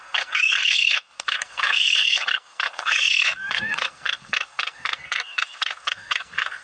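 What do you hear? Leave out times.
Male frigatebird's courtship display, pouch inflated.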